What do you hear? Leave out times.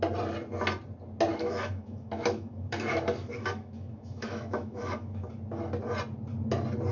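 A metal spoon repeatedly scraping and knocking against a non-stick wok as cooked chicken and pineapple pieces are scooped out into a bowl.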